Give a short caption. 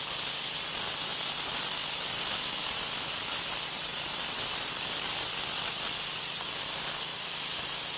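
High-pressure water jet from a Troy-Bilt 2200 psi pressure washer with an oscillating tip spraying a concrete sidewalk: a steady, unbroken hiss of spray.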